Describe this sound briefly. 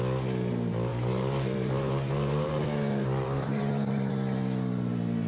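Dirt bike engines running.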